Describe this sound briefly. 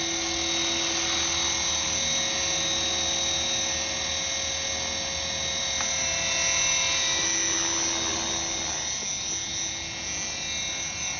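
Align T-Rex 450 SE electric RC helicopter in flight: a high-pitched whine from the brushless motor and gears over the whir of the spinning rotor blades. It shifts in pitch and loudness a couple of times as the helicopter manoeuvres.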